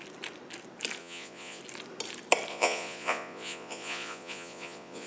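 A metal spoon stirring chunky guacamole in a bowl, scraping and clinking against the bowl in an irregular string of soft clicks, with a few sharper clinks near the middle.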